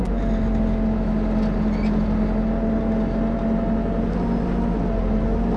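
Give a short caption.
New Holland backhoe loader's engine running steadily under load while its hydraulics work the boom and bucket to dig out a tree trunk; the pitch shifts up and down as the hydraulics take the load, with a few sharp knocks from the bucket in the dirt.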